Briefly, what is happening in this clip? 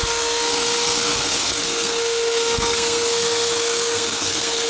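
Upright vacuum cleaner running steadily on carpet: a constant motor whine over a high hiss, with many small crunches and ticks as grit and debris are sucked up.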